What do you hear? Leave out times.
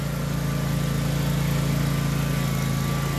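John Deere X310 lawn tractor engine running steadily under load, driving its 44-inch front snowthrower.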